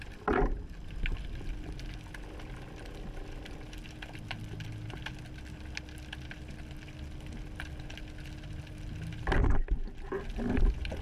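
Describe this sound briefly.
Underwater sound heard through an action camera's waterproof housing.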